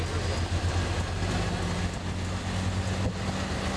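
Bus diesel engine running steadily at low speed, heard as a low hum inside the driver's cabin. A second, higher steady tone joins about one and a half seconds in.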